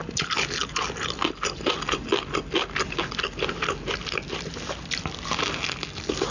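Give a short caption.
Close-miked chewing of a thick gimbap roll: a rapid, steady run of crunchy, moist chewing and biting.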